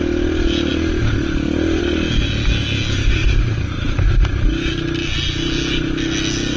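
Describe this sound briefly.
Yamaha TT-R230's single-cylinder four-stroke engine running under changing throttle, revs rising and falling as the bike rides a rough dirt trail.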